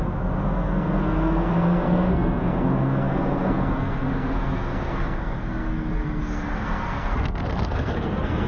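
BMW M4 Competition's twin-turbo inline-six pulling hard in a tunnel, its note rising for a couple of seconds and then slowly falling as the driver eases off, over steady wind and road rush through the open top. There is a short click near the end.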